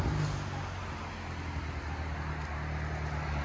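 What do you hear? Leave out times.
A 2015 Ford Focus ST's turbocharged 2.0-litre four-cylinder exhaust, running through a Carven TR-series muffler with the rear muffler deleted. It is revved in about a dozen short blips and drops back to a low idle drone between them.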